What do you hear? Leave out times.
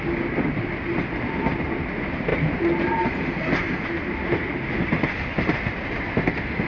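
Diesel-hauled passenger train heard from an open coach window as it pulls away behind a Class 47 locomotive: steady running noise with an irregular clatter of wheels over rail joints and pointwork, and the Class 47's Sulzer diesel engine working under power ahead.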